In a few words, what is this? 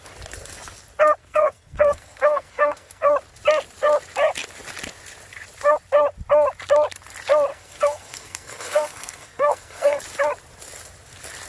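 dog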